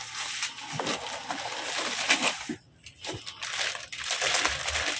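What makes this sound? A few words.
plastic packaging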